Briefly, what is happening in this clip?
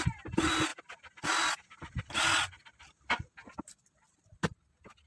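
Cordless drill-driver whirring in many short bursts, one after another, as it backs out the screws of an LED TV's plastic back casing.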